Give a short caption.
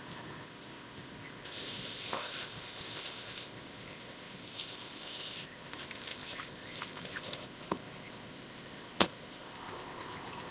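Water pouring and trickling, with scattered clicks and knocks from hands handling fresh bamboo shoots.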